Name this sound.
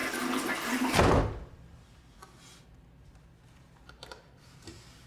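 rushing water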